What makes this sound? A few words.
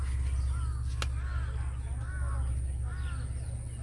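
crow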